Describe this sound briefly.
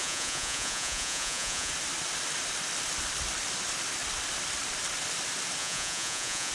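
Small waterfall pouring down a rock face and splashing into a shallow pool: a steady, even rush of falling water.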